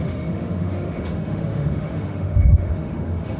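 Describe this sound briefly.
Cabin noise of a 1999 Chevrolet Astro van driving: its 4.3-litre V6 engine and road noise running steadily, with a few short thumps.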